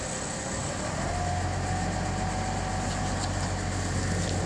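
Steady hum of an idling engine. A low drone and a faint steady whine set in about half a second in and hold level.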